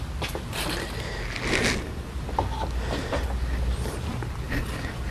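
A few faint, scattered clicks and rustles of hands handling objects at a screen-printing press, including a piece of card being picked up to scrape off ink.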